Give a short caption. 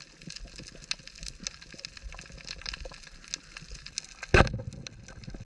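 Underwater sound picked up by a diving camera: water movement and gurgling with scattered clicks and several sharp knocks.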